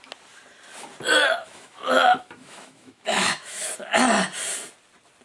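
A man gasping and groaning in about five short, strained vocal bursts, some breathy and some pitched with a sliding, falling tone.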